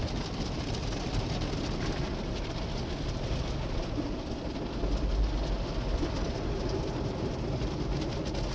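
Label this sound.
car wash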